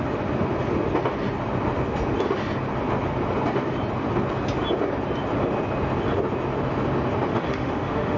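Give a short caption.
JR E131 series electric multiple unit running along the line at steady speed: an even rumble of wheels on rail, with a few faint clicks scattered through it.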